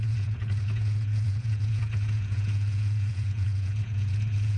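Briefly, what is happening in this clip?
Suzuki Samurai's engine running under way, a steady low drone that shifts slightly in pitch with speed, mixed with road noise. It is heard muffled through a GoPro's sealed case on the bonnet, with scattered clicks.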